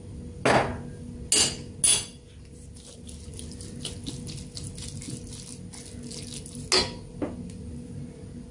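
Three sharp clinks of a metal spoon and a drinking glass being set down, followed by a wooden spatula stirring diced vegetables in a stainless steel bowl with a soft scraping rustle. A lighter clink comes about six and a half seconds in.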